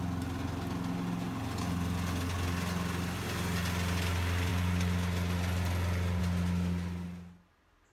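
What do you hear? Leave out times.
Riding lawn mower engine running steadily as the mower passes, growing a little louder.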